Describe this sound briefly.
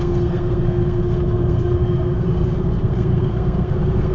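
MAN NG 313 articulated bus's diesel engine running under way, a steady low rumble whose pitch slowly rises and falls with engine speed.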